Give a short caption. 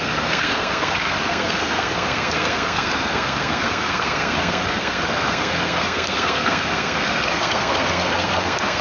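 Shallow rocky stream flowing and trickling steadily, with a few small splashes and clicks scattered through it as hands work in the water.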